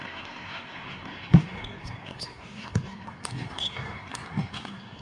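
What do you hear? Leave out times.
Table tennis rally: a plastic ball clicking off rubber-covered paddles and bouncing on the table in quick irregular succession, with short squeaks of players' shoes on the court floor.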